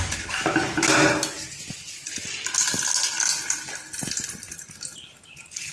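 Wet grated onion being squeezed out by hand and handled over a stainless-steel bowl. There is a short loud wet rush about half a second in, then faint dripping water and light clicks against the bowl.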